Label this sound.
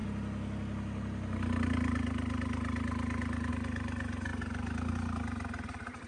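tractor engine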